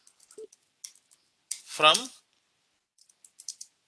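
Computer keyboard being typed on: a few faint, scattered key clicks, in two short runs with a gap between them.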